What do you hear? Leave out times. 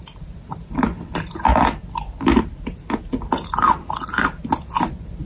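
Close-up crunching of a chunk of edible white chalk dipped in a bowl of paste.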